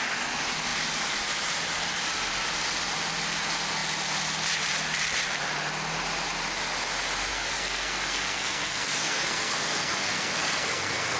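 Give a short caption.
Cars and a van driving slowly through floodwater, tyres sending up a steady hiss of spray and splashing water. Low engine hum rises and falls as the vehicles pass.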